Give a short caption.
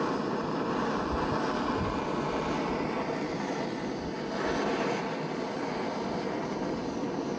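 Hand-held propane torch burning with a steady hiss.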